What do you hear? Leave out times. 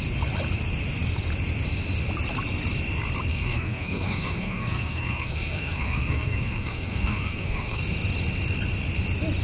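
Steady, high-pitched chorus of crickets and other insects, with frogs croaking in short runs of a few low notes several times.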